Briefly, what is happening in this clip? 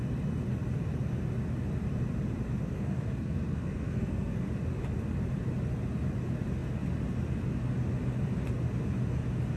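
Steady engine and air noise in the cabin of an Embraer ERJ145 climbing after takeoff, its rear-mounted Rolls-Royce AE3007 turbofans running at climb power with a constant low hum.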